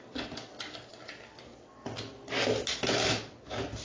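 Fabric being trimmed along an acrylic ruler on a cutting mat: light clicks and rustles of handling, then a few short scraping cuts about two to three and a half seconds in, the loudest just after three seconds.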